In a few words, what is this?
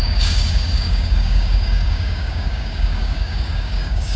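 train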